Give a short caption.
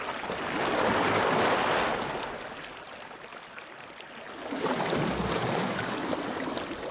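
River water flowing and lapping in a shallow river.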